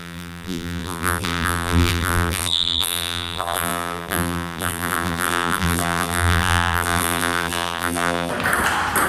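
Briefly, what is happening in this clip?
Table tennis ball struck back and forth in rallies: a quick run of sharp pings and clicks off the bats and the table, with a short pause between points.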